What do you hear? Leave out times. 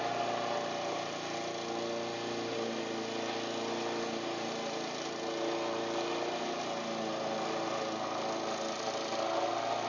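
Walk-behind rotary lawn mower with a Briggs & Stratton engine, running steadily while mowing, its pitch wavering slightly.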